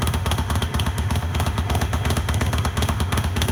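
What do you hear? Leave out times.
Harley-Davidson Sportster Iron 883 SuperLow's air-cooled V-twin, fitted with an open air filter, running steadily with a dense, even pulsing exhaust beat.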